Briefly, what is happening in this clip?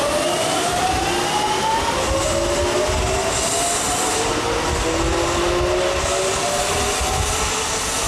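Kintetsu 3200 series electric train pulling away, its early Mitsubishi GTO-VVVF inverter motors whining in several tones that rise in pitch as it accelerates, over a low rumble of wheels on rail.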